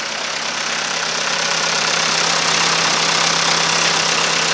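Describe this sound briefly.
Case 580C loader backhoe's engine running as the machine drives past on gravel. It grows louder as the machine comes close and fades as it moves away, over a steady low engine tone.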